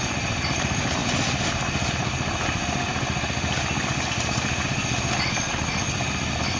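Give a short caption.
A steady low motor-like rumble over a faint even hiss, with a few light clinks.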